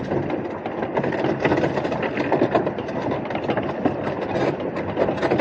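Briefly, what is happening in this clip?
Small fishing boat's engine running at idle while a lobster pot is hauled up over the side.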